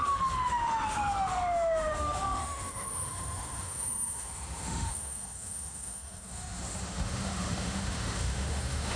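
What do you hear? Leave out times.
Several emergency-vehicle sirens wailing at once and overlapping, each sweeping up quickly and falling slowly, from passing police vehicles and fire engines.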